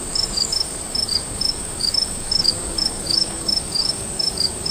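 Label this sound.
cricket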